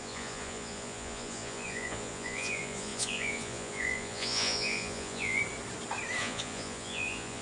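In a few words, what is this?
animal chirps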